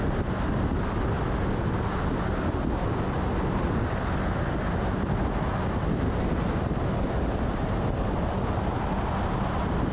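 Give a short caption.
Motorcycle cruising at a steady highway speed: a loud, even rush of wind on the microphone, with a steady engine hum and tyre noise underneath.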